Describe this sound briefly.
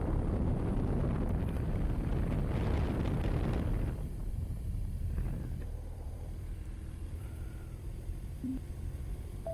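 Motorcycle under way: a steady engine and road rumble mixed with wind rush on the bike-mounted microphone.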